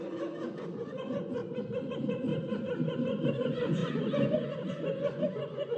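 A group of people laughing and chuckling together, many overlapping voices, with a held tone underneath that rises slightly near the end.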